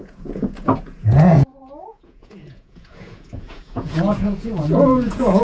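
A short, loud, rough vocal sound about one and a half seconds in that cuts off abruptly, followed by a quieter stretch and then people talking near the end.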